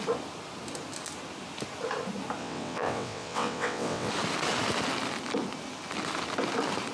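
Hand screwdriver driving a screw and washer into a plastic grass box frame: faint scattered clicks and light handling noise, with one sharper click about two and a half seconds in.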